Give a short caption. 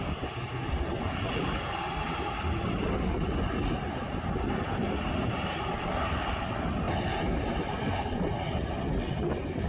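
Jet airliner engines running, a steady loud rumble with faint whining tones over it.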